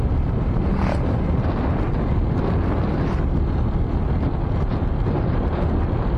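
Steady low wind rumble on the microphone of a moving motorcycle, with road noise underneath.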